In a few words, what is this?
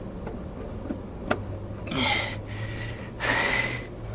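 breathing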